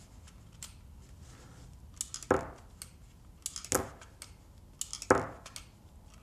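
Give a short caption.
Colt Single Action Army BB revolver being unloaded by hand: sharp metal clicks as the cylinder is turned and the brass cartridge shells come out one at a time and drop onto the table.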